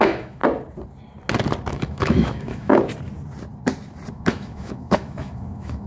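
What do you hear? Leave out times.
A tarot deck being shuffled by hand.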